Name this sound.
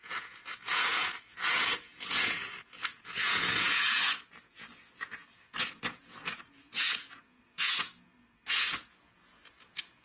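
sanding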